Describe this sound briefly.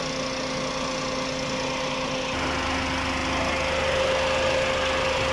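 Suzuki Alto 660cc three-cylinder engine idling steadily with the air conditioning running while refrigerant is charged.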